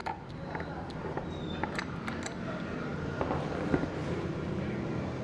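Metal tool clinking and scraping against the steel heating-element flange of an electric water heater while it is pried loose: a few sharp metallic clicks, with a cluster near the end. A low steady hum runs underneath.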